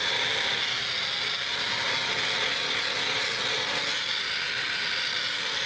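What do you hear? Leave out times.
Magic Bullet personal blender grinding dry salt in its plastic cup. A few clicks and knocks as the cup goes onto the base.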